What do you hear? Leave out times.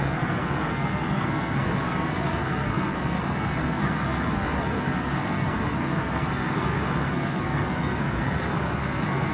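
Fire engine running steadily at pumping speed to supply the hose lines, a continuous low rumble.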